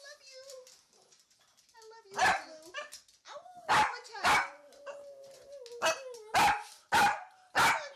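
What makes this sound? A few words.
dog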